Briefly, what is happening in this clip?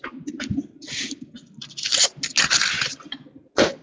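Trading cards and their card-stock packaging being handled: rustling, sliding and light clicks.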